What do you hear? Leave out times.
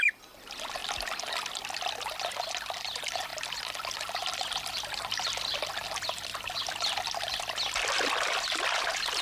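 A bird chirps in two quick runs of short falling chirps.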